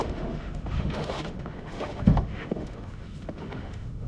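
Water sloshing and splashing around a kayak, with wind on the microphone, and one louder thump a little over two seconds in.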